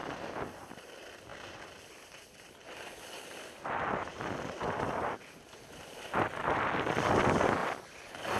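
Edges scraping and hissing across packed snow through turns, swelling in surges, with wind buffeting the camera microphone.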